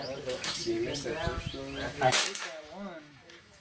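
A single loud pistol shot about two seconds in, with a few fainter cracks and muffled voices talking before it.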